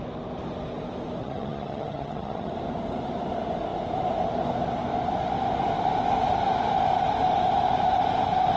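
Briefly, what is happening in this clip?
Qatar metro train running between stations, heard inside the passenger car.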